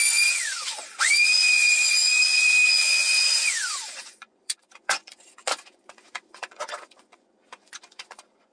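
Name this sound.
jigsaw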